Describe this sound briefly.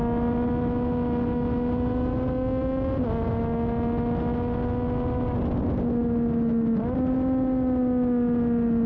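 Sport motorcycle engine heard from a camera on the bike's tail, at speed on a racetrack with wind rush.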